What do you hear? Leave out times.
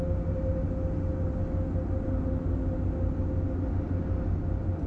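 Steady road and engine noise inside the cab of a Ford Super Duty pickup carrying a truck camper at highway speed: a deep, even rumble with a constant hum above it.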